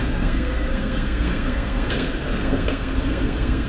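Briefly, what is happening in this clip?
City street ambience: a steady low rumble of passing traffic.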